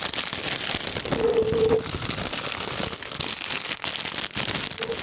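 Clear plastic bag crinkled and rustled by hand right up against a microphone: a dense, continuous crackling.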